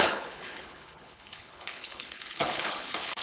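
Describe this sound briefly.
A large cut-out piece of water-damaged gypsum drywall being handled and turned over: four short knocks over gritty crumbling and scraping from the soft, stained board.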